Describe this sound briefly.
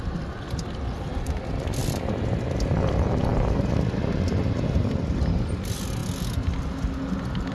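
Riding a road bicycle on asphalt.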